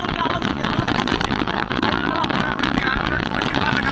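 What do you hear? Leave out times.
Fireworks display.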